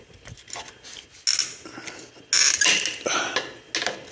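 Adjustable wrench clinking and scraping against a hydraulic fitting's nut while a loose, leaking connection is tightened: a series of sharp metal clicks, with a louder scraping rattle about two and a half seconds in.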